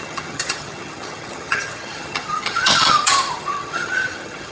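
Ground wire being pushed into the ground bar of a breaker panel: scattered clicks and taps of wire against metal, with two sharper knocks about three seconds in. A short wavering whistle runs under the knocks.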